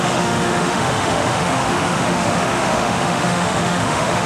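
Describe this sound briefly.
MTR M-Train metro train standing at an underground platform with its doors open, its onboard equipment running with a steady hum and rush and a faint low tone that comes and goes.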